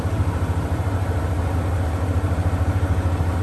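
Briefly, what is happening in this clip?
Grundig FIBERCatcher washing machine running, its drum motor giving a steady low hum as the drum turns the wet laundry, with a few faint ticks late on.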